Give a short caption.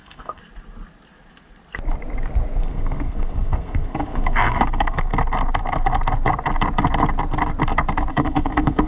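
Underwater sound heard through an action camera's waterproof housing during a freedive. First bubbles and churning water as the diver goes under.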